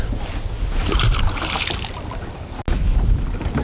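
Wind rumbling on the microphone over a small boat on choppy water, with a single knock about a second in. The sound breaks off for an instant about two and a half seconds in.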